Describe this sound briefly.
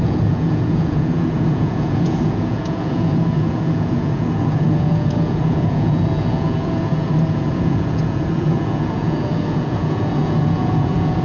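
Steady low rumble of a moving car's engine and tyres, heard from inside the cabin while driving.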